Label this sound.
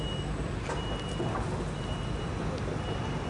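truck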